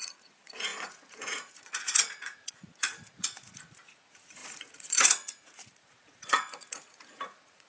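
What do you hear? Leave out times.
Steel log chain rattling and clinking against the steel hook and frame of a four-wheeler log skidder as it is wrapped around a log and set short in the hook. The clinks come irregularly.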